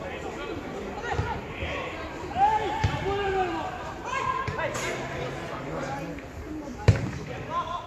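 Football being kicked on a grass pitch: several dull thuds of foot on ball, the sharpest about seven seconds in, among the shouted calls of players.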